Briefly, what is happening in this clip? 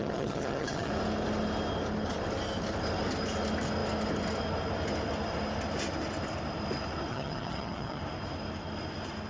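Loaded coal hopper train rolling past close by: steady wheel and rail rumble with clicking over rail joints and a thin wheel squeal.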